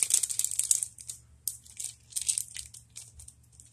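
Packaging of a card-game expansion pack crinkling and crackling as it is torn open: a dense rush of crackles in the first second, then scattered crinkles.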